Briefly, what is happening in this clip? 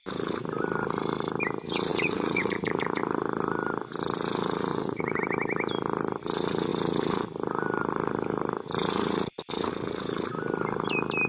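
Domestic cat purring loudly and steadily at close range.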